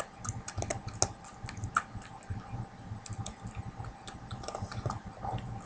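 A cat eating dry kibble fast from a metal bowl: faint, quick, irregular crunches and clicks of kibble on the bowl.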